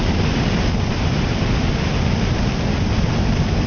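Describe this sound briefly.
Heavy airflow rushing over an external camera under the wing of a Cessna 172 Skyhawk, with the steady drone of its engine and propeller underneath.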